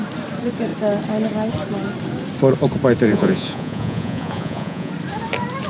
Kalemegdan, (Coin seller) Belgrade - Prodavac novcica, (Coin seller)
June 2011